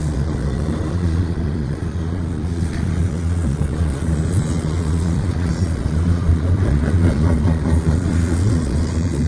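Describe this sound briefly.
Double-stack container well cars of a Norfolk Southern intermodal train rolling past close by.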